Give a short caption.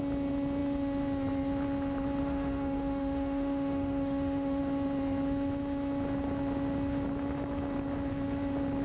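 Electric motor and propeller of a small FPV aircraft in steady powered flight, heard as one steady buzzing drone whose pitch wavers slightly, over a rumble of wind.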